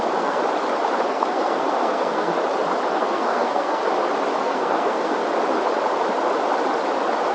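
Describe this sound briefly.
Shallow mountain river rushing over rocks and stones: a steady, unbroken rush of flowing water.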